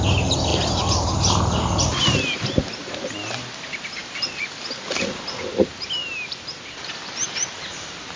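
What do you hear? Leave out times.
Many small birds chirping together in a dense, busy chorus over a low steady rumble.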